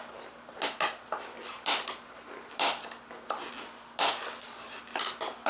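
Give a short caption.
Metal tyre levers clinking and scraping against a Yamaha Jog Poche scooter wheel rim as the tyre bead is pried over the rim by hand. The clacks come irregularly, a few at a time with short pauses between.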